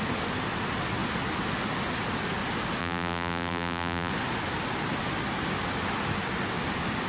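Fast-flowing glacial mountain river rushing over boulders: a steady, even rush of whitewater with no breaks.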